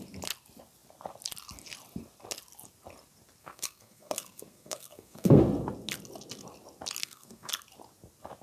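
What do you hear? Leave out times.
Close-miked mouth sounds of a person eating spicy noodles with chopsticks: a steady run of short, wet chewing and smacking clicks.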